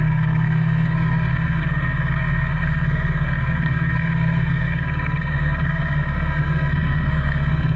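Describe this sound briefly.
Motorcycle engine running steadily at an even cruising speed, heard from a camera mounted on the bike's handlebars.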